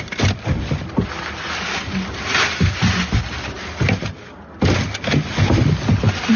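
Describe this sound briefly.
Rummaging through trash in a dumpster: paper and plastic bags rustling and crinkling, with many short knocks and clacks from the grabber pole and bags bumping against the bin.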